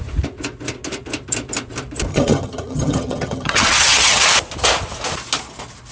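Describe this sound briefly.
Tent being pitched on a gravel pitch: tent fabric rustling.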